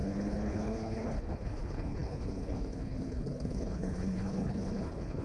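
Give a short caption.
Dirt bike engine accelerating hard through the gears: the pitch climbs, drops at each upshift and climbs again, over and over, with the throttle rising and falling between pulls.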